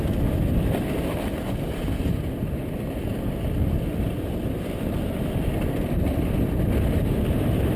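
Mountain bike descending a dirt and rock trail: steady rumble of knobby tyres on the rough ground, mixed with wind rushing over the camera microphone.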